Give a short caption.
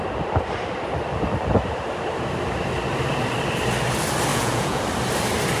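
Toei Mita Line 6500-series subway train pulling into an underground station, with steady running and wheel noise. Its electric traction motors' whine falls in pitch as the train brakes.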